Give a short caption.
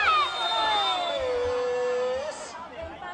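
Football spectators shouting and yelling, with long drawn-out calls.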